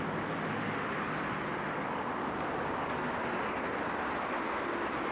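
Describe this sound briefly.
Steady road traffic noise from cars on a city street.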